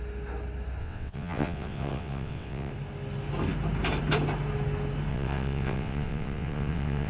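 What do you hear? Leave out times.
Crawler excavators' diesel engines running as they dig and move dirt, with a steady higher whine over the engine hum and several sharp knocks. Several clips are cut together, so the engine sound changes abruptly a few times.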